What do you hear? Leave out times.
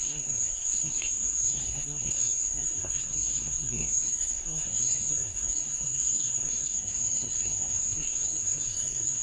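Steady high-pitched chorus of night insects, with faint scattered small ticks.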